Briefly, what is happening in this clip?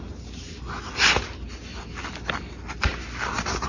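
Pages of a paper colouring book being handled and turned, making a few short soft paper swishes and rubs.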